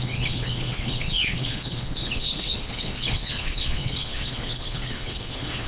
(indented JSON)
{
  "title": "Pearson Mill State Recreation Area, S 300 W, Wabash, IN, USA - Under the willow trees, Pearson Mill State Recreation Area",
  "date": "2020-07-23 19:18:00",
  "description": "Under the willow trees, Pearson Mill State Recreation Area. Recorded using a Zoom H1n recorder. Part of an Indiana Arts in the Parks Soundscape workshop sponsored by the Indiana Arts Commission and the Indiana Department of Natural Resources.",
  "latitude": "40.67",
  "longitude": "-85.84",
  "altitude": "240",
  "timezone": "America/Indiana/Indianapolis"
}